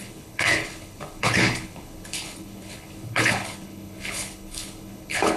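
A metal fork tossing lettuce salad in a plastic bowl, scraping and clinking against the bowl in short strokes about once a second.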